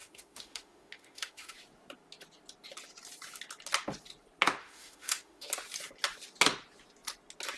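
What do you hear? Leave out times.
Trading cards and clear plastic card sleeves handled close to the microphone: irregular crinkling, rustling and snapping as cards are slid, flipped and sleeved.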